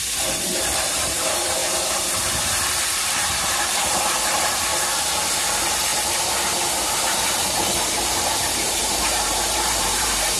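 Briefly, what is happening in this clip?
CNC plasma cutter's torch cutting steel plate: a quieter hiss.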